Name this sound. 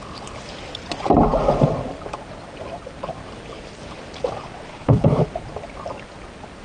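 canoe paddle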